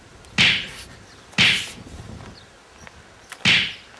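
Three sharp swishing whooshes, the first two a second apart and the third about two seconds later, each dying away within half a second.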